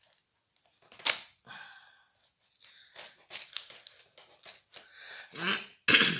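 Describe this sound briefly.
Knife cutting and scraping through the packing tape of a cardboard parcel, with the tape tearing and the paper envelope on it crinkling, in irregular strokes.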